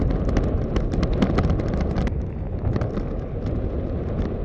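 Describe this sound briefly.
Mountain bike riding a rough dirt track, heard from a bike-mounted camera: a low wind rumble on the microphone with rapid clicks and rattles as the bike jolts over the stony surface.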